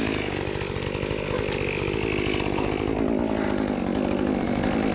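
Two-stroke chainsaw running at idle, not cutting, its engine pitch dipping and recovering a couple of times.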